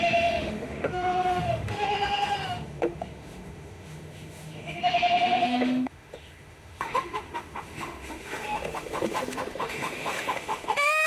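Chickens calling and clucking: drawn-out calls in the first half, a single sharp click about three seconds in, then quick repeated clucks with one sharp high squawk near the end.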